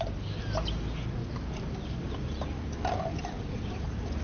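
Long-tailed macaques giving short squeaks and chirps, mixed with sharp clicks from plastic bottles being handled, over a steady low rumble.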